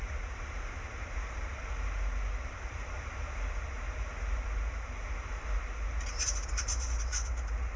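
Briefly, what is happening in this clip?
Boeing 737-800 flight-deck noise in flight: steady rushing airflow and engine drone over a heavy low rumble that wavers, while the aircraft is bumped about in gusty turbulence on approach.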